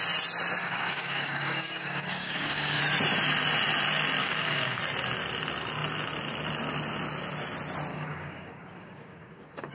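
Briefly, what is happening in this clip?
Handheld angle grinder cutting steel.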